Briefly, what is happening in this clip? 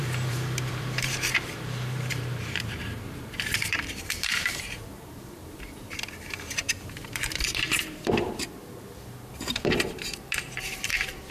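Small metal die-cast toy cars clinking and clicking against each other and other hard surfaces as they are handled, in scattered sharp taps and rattles.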